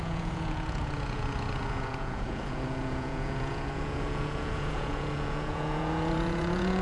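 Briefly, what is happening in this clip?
Honda CBR600RR's inline-four with a Yoshimura exhaust and removed catalytic converter, running under way at mid revs. Its pitch rises and falls slowly as the throttle is worked through the bends, over steady wind noise.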